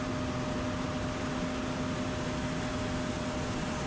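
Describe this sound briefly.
Steady mechanical hum with several fixed tones, unchanging in pitch and level.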